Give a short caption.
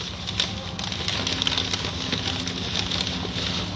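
Automatic tunnel car wash heard from inside the car: water and foam spray over the glass while soft cloth strips slap and rub across the windshield.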